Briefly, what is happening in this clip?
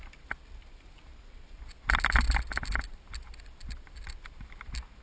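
Cyclocross bike riding fast over a rough dirt-and-gravel trail: the tyres running over loose stones, with the bike rattling and knocking over bumps and a steady low rumble of wind on the microphone.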